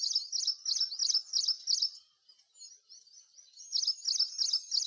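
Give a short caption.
Birdsong: small birds chirping in quick, repeated high trills.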